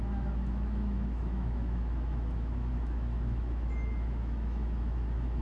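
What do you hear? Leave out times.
A steady low rumble of background noise, even in level throughout.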